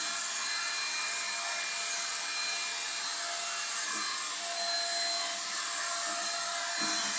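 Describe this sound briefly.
Handheld electric paint spray gun running steadily, a constant motor whine over a strong hiss of air, with a few light knocks.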